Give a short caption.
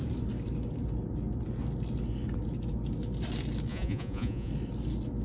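Clear plastic packaging bags being handled, crinkling and rustling in short irregular spells, over a steady low hum.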